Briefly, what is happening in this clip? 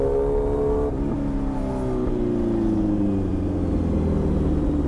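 Kawasaki Z900's inline-four engine revving up and backing off again and again under acceleration, rising and falling in pitch, with crackles from the exhaust.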